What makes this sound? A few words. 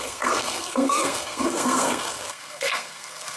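stirring pan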